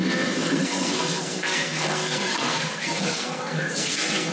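Liquid sloshing in a glass jar as the jar is handled and tipped up to drink, with sips and swallows near the end.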